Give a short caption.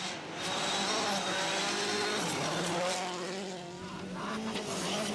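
Rally car engine at full throttle, its pitch climbing and dropping back again and again as it shifts through the gears.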